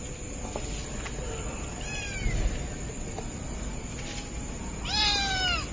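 Kitten meowing twice, each call falling in pitch: a short, fainter meow about two seconds in, then a louder, longer one near the end.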